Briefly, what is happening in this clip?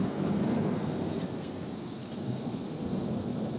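Thunder rumbling over steady rain.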